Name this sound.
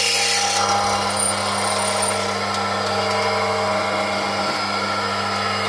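lathe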